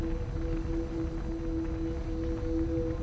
水防道路五段, Zhubei City - wind and Iron railings
On the bank, wind, Iron railings, sound of birds
Zoom H2n MS+XY